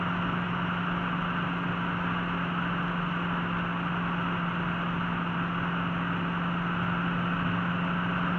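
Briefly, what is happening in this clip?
Ford GT's engine droning steadily at cruise under road and wind noise, heard inside the cabin.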